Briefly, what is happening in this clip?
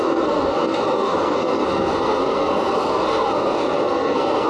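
R68 subway car running through a tunnel, heard from inside the car: a steady, loud rumble and rattle of the wheels on the track.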